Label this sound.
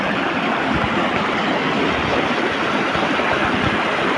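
stream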